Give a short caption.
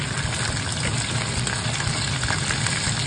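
Starch-coated chicken gizzards deep-frying in hot oil at about 200 °C, a steady sizzle and bubbling.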